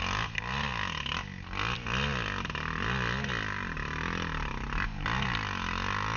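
ATV engine revving up and down over and over, its pitch rising and falling every second or so, as a quad ploughs through a mud puddle, with a hiss of splashing mud and water.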